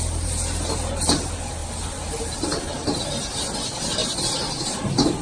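Metal ladle scraping and tossing fried rice around a wok over a high flame, with sharp clanks of the ladle against the wok about a second in and twice near the end.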